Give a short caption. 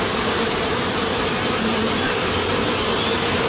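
Steady hum of a mass of honey bees buzzing, with faint short high chirps now and then.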